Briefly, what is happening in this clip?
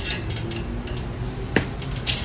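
Scattered light metal clinks and knocks from a black metal microwave shelf rack being handled, about eight sharp taps spread over a low steady hum.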